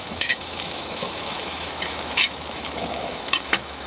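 Cold cooked rice sizzling as it is fried in a hot pan with kimchi and egg, with a few sharp clicks of a utensil against the pan.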